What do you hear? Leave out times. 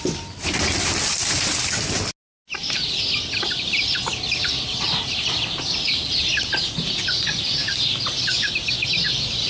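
A hen clucking while her chicks peep.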